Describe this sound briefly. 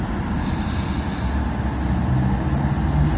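Steady low rumble of vehicle noise.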